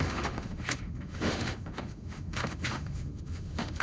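Plastic front bumper cover of a Scion xD being pulled off by hand: scattered clicks and knocks from its clips and panel, with one loud snap about four seconds in, over a steady low rumble.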